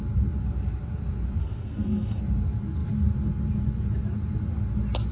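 Cog railway train running uphill, a steady low rumble heard from inside the passenger car, with a light click about five seconds in.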